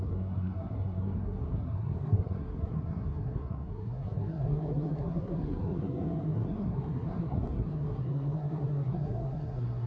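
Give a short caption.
Cabin noise inside a BMW X6 xDrive40d at autobahn speed: its twin-turbo diesel straight-six pulls steadily under a constant rumble of road and tyre noise. The engine note rises slowly and drops back several times.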